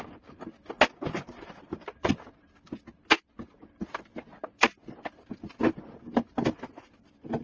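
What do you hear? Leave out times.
Plastic tarp sheeting being unfolded and handled on a wooden workbench: rustling and crinkling, with many sharp taps and knocks as the sheet and a wooden batten move against the bench.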